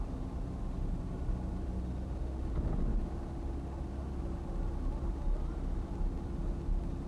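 Steady engine and road rumble inside a moving car, picked up by a dashcam microphone, with a low hum running under it.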